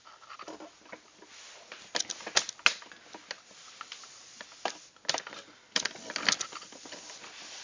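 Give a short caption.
Handling noise from a handheld camera being moved along bookshelves: scattered clicks, scrapes and rustles at irregular intervals.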